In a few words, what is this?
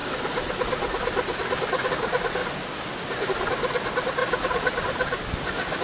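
bird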